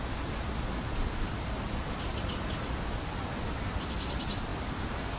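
Outdoor ambience: a steady low rumble with short high chirping trills from small wild creatures. A few quick pulse trains come about two and four seconds in, and a brief high twitter comes near the end.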